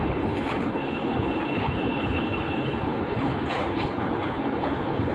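Steady low rumbling background noise, with a few light clicks about half a second in and again around three and a half seconds in.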